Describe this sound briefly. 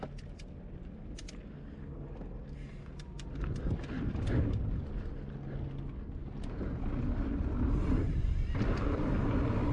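Mountain bike being ridden on a dirt trail.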